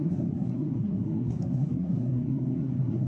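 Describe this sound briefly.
Steady low roar of an airliner's jet engines and airflow, heard inside the passenger cabin in flight.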